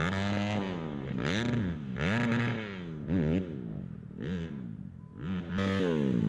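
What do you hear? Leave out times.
Motocross dirt bike engines revving, their pitch climbing and dropping again and again as the bikes accelerate and shift through the gears.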